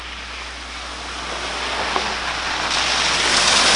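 An SUV drives toward the camera on a wet gravel road. Its tyre and road noise grows steadily louder. Near the end it ploughs into a deep roadside puddle, and a hissing spray of water begins.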